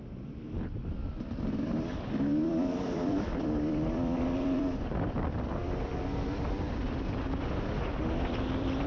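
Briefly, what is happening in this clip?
Dirt bike engine running under way, its revs climbing and dropping back again and again as the rider accelerates, with wind rushing over the microphone.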